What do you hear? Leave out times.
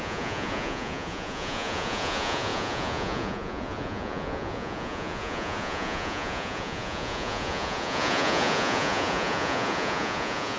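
Small waves breaking and washing up on a sandy beach, with wind rumbling on the microphone.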